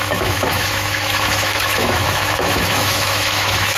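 Pork, potatoes and tomato sizzling in the pork's rendered fat in a wok, stirred with a wooden spatula that gives a few light scrapes and knocks against the pan.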